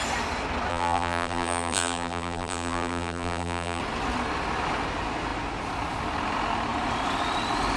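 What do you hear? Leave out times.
Heavy vehicles in slow stop-and-go traffic heard from inside a following car: engines running low.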